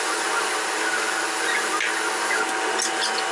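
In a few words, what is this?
hose water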